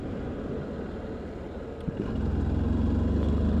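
Motorcycle engine pulling away and accelerating, growing steadily louder, with a steady low engine drone settling in about halfway through.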